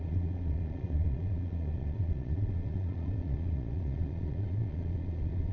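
Cabin noise of a McDonnell Douglas MD-88 taxiing, its rear-mounted Pratt & Whitney JT8D turbofans at low power: a steady low hum with a thin, steady high whine above it.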